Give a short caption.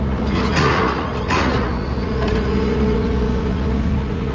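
John Deere 1010G forwarder running, its diesel engine humming steadily.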